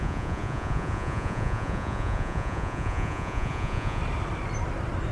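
Steady rush-hour street traffic: the engines and tyres of cars and many motorbikes moving through a busy intersection.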